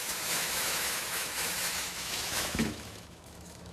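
Thin plastic bag rustling and crinkling as it is pulled off a rice cooker's inner pan, with a short knock near the end of the rustling, after which it dies down.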